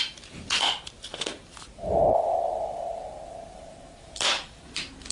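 Sharp plastic clicks and snaps from a clear hard case being fitted onto a smartphone: a quick cluster at the start, more a second later, and three near the end. In the middle a single tone swoops up and slowly fades over about two seconds.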